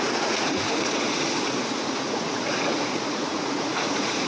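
Muddy, fast-flowing river rushing steadily, with light splashing from a person swimming and wading through it.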